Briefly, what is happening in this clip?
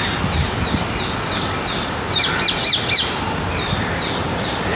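Birds chirping all around in short, high, repeated notes, with crows cawing.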